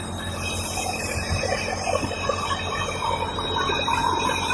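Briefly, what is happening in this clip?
Compressed-air HVLP spray gun hissing as it sprays, over a steady low hum.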